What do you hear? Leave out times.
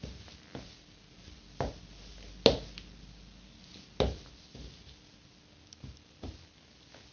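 Rubber-soled Nike Air Force 1 sneakers stepping on a wooden floor: about a dozen irregular soft thuds.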